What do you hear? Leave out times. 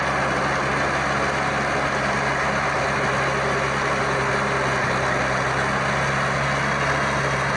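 Shibaura V52F tractor's 52-horsepower four-cylinder diesel engine running steadily under load as it pulls a rotary tiller through flooded paddy mud.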